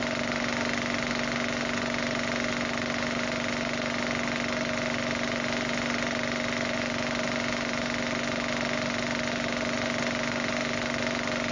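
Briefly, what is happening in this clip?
A steady, unchanging buzzing drone: a few held tones over an even hiss, with no breaks or rhythm.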